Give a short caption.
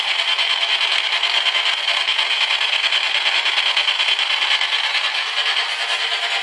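Ghost box sweeping through radio frequencies, giving out a steady hiss of radio static.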